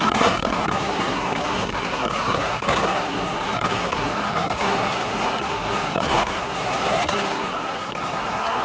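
Steady road and wind noise heard inside a car's cabin at motorway speed, tyres and air rushing without letup.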